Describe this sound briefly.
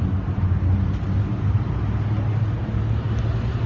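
Road traffic going past.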